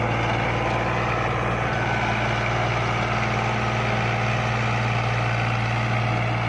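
Diesel farm tractor's engine running steadily under load as it pulls a PTO-driven rotavator through the soil, holding one constant pitch.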